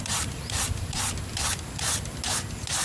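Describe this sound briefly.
Green papaya being shredded with a hand shredder.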